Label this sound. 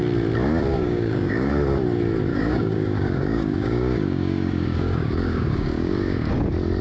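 dirt bike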